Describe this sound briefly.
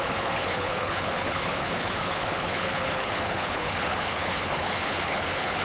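Heavy diesel construction machinery running steadily under load.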